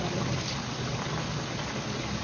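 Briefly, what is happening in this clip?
Tempeh deep-frying in hot oil in a wok: a steady sizzle.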